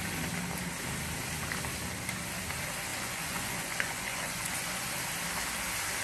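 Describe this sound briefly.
Triangular moong dal dough chips deep-frying in hot oil on a medium flame: a steady bubbling sizzle.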